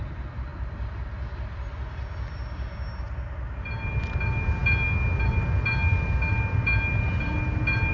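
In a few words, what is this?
diesel locomotive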